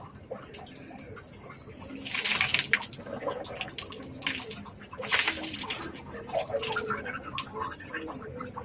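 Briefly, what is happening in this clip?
A finger rubbing the teeth with small wet clicks and scrubbing.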